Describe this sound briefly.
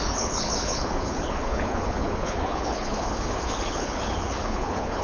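Mixed calls of many cloud-forest birds over a steady background hiss.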